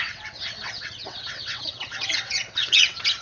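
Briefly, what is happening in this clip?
A flock of chickens clucking and cheeping, with many short calls overlapping throughout.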